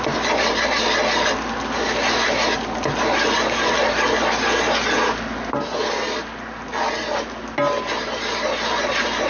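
Wooden slotted spatula stirring and scraping through a thin soy glaze sauce in a nonstick skillet, a steady rough scraping broken by four sharp knocks of the spatula against the pan.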